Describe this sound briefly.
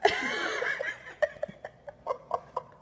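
People laughing in bursts of short repeated 'ha' pulses, several times over.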